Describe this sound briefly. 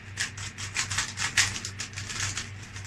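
Plastic 3x3 speedcube being turned quickly by hand while it is scrambled.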